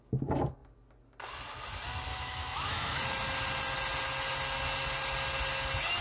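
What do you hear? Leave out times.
DeWalt XR cordless drill with a 4 mm masonry bit, gently drilling a hole into a plastic Lego minifigure's head.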